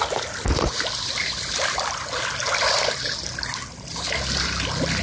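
Water trickling and lapping as a crowd of pacu (bawal) stirs and splashes at the surface of a pond. Two sharp knocks, close together just under a second in, are the loudest sounds.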